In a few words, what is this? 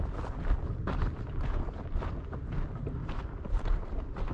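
footsteps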